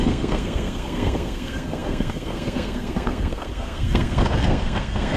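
Cannondale Scalpel full-suspension mountain bike rolling fast down a dirt trail: steady tyre roar over dirt with the rattle and clatter of the bike over bumps, with a few sharper clatters near the end.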